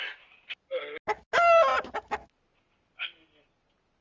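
A loud, high-pitched laughing squeal from a person, one held cry of about half a second. Short clicks come before it and brief bits of voice after it.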